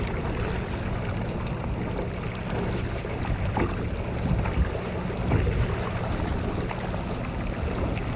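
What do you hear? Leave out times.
Wind rumbling on the microphone over water rushing and splashing along a Sunfish sailing dinghy's hull while under sail, steady throughout.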